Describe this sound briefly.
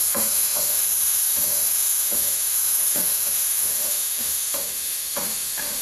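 Grated raw mango, onion and coconut sizzling steadily as they fry in oil in a pan, with a wooden spoon scraping and stirring through them in short, irregular strokes.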